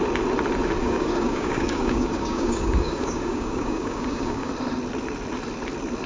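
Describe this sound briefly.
Electric mountain bike riding noise.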